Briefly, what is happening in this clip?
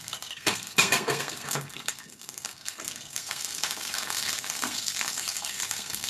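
Mustard seeds and two dried red chillies sizzling and crackling in hot mustard oil in a frying pan, the tempering stage where the seeds are fried until they pop.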